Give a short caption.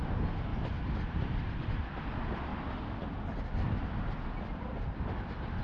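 Road traffic passing steadily, a continuous low rumble of engines and tyres that swells and eases without a break.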